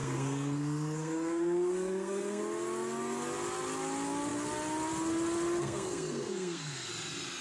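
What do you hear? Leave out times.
Underground Racing twin-turbo Lamborghini Gallardo V10 making a pull on a chassis dyno.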